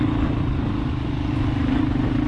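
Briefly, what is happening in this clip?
Single-cylinder dual-sport motorcycle engine running steadily under load while climbing a rocky dirt trail, heard from on the bike.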